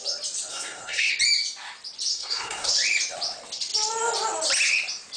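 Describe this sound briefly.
A parrot chirps repeatedly in short, quick rising squeaks.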